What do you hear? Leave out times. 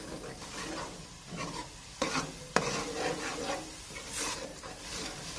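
Long metal spoon stirring and scraping a thick onion-tomato masala around a metal pan, with the masala sizzling in its oil as it cooks down. The spoon clicks sharply against the pan a few times.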